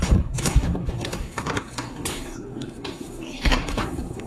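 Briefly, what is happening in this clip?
Handling noise from the recording phone as it is moved and put away.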